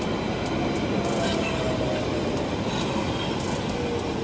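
London Underground Central line train running on the track below, a steady rumble of wheels on rail with a faint motor whine sliding slowly down in pitch over the last few seconds.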